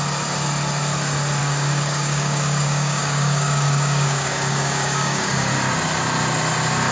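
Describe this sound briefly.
Heavy diesel truck engine running steadily.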